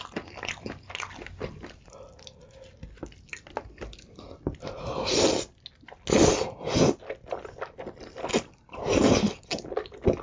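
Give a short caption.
Close-miked chewing and crunching of crisp thin-crust Domino's pizza, in many quick irregular crunches.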